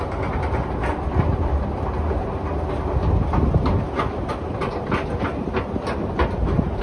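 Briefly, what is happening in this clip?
Train running, heard from inside the carriage.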